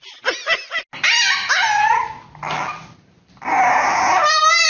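A dog vocalizing in two loud bouts, one about a second in and one near the end. The second bout is a drawn-out cry that wavers in pitch.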